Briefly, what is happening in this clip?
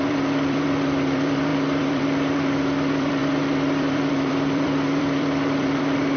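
Volvo V70 classic's five-cylinder engine idling steadily with a constant hum, heard up close beside the belt-driven air-conditioning compressor pulley.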